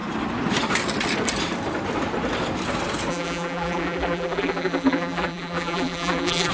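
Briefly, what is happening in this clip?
Trams running past close by on street track: a steady rolling rumble of steel wheels on rail.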